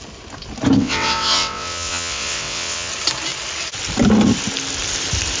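Chopped onions and tomatoes sizzling in hot oil in a large iron kadai, stirred and scraped with a long metal spatula. The sizzle grows louder about a second in. A brief low sound, the loudest in the stretch, comes about four seconds in.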